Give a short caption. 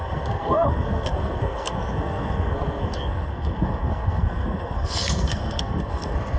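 Quad roller skate wheels rolling on a hard outdoor court surface, a steady low rumble with scattered light clicks.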